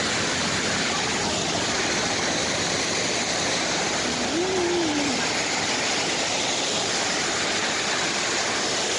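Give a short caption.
Steady rush of flowing water, even and unbroken.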